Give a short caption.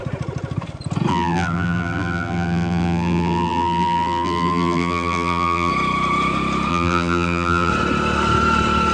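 Motorcycle engine pulling uphill.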